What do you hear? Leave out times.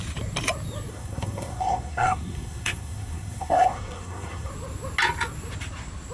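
Mostly quiet, with scattered light clicks and taps from a plastic baby bottle and formula scoop being handled, and a few faint short chirps.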